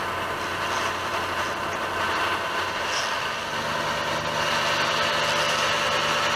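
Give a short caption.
An engine idling steadily.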